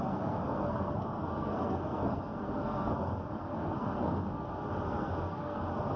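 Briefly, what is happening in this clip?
Steady road noise inside a car cruising at highway speed: tyres and engine making an even, low rumble.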